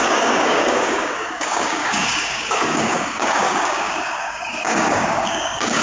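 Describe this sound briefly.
Badminton rally.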